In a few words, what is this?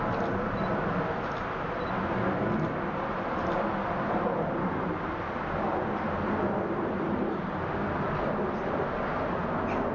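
aircraft and traffic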